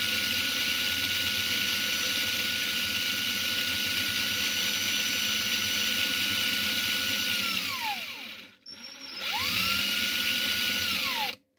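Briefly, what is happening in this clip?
Power drill boring a 3/8-inch hole into a bass guitar's body with a Forstner bit. A few knocks and clicks come first.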